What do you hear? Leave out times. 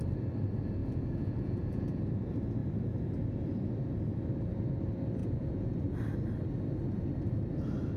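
Jet airliner cabin noise at a window seat in flight: the steady rush of engines and airflow, deep and even.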